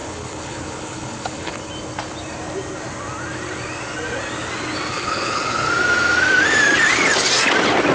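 Traxxas RC truck's motor whine, climbing steadily in pitch as the truck speeds closer. It tears past on the dirt about seven and a half seconds in, the loudest moment, and the pitch then drops quickly as it goes by.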